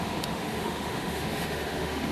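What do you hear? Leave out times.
Pickup truck engine idling, heard from inside the cab in an automatic car wash.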